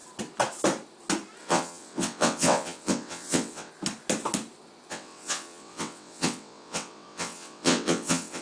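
Poi being swung and struck against the hands and body in a quick, uneven rhythm of sharp taps, about three or four a second, coming thicker near the end.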